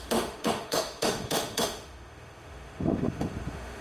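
Hammer tapping on the fan motor's metal end housing, seating the replacement bushing: a quick run of about seven light, ringing blows roughly three a second, then a short handling rustle about three seconds in, and another blow at the end.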